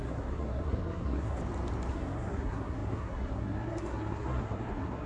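Steady low rumble of road traffic crossing the bridge overhead, with a faint steady drone and a few faint light clicks.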